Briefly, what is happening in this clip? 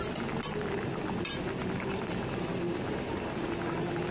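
Curry gravy bubbling at the boil in a metal pan, with several sharp clinks of a spoon against the pan.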